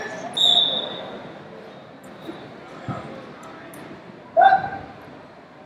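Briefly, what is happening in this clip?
Voices shouting and calling out across a large, echoing hall, with short shrill blasts of a referee's whistle.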